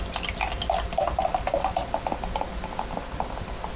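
Beer pouring from a glass bottle into a tall glass, the bottle glugging in quick, irregular plops as the foam rises.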